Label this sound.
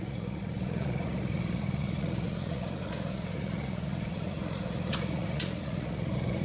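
backhoe engine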